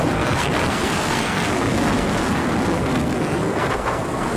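Loud, steady wind rushing over the microphone of a phone filmed from a motorcycle moving at road speed, mixed with road and engine noise.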